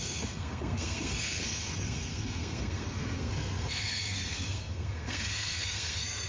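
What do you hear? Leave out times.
Norfolk Southern coal hopper cars rolling past: a steady low rumble of steel wheels on rail.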